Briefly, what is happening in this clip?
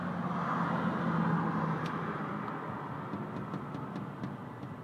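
A vehicle passing by.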